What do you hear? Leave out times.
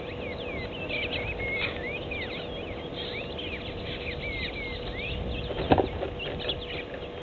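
Wild birds chirping: many short, quick calls all through, over a steady hum and a low rumble. A few sharp clicks or knocks stand out.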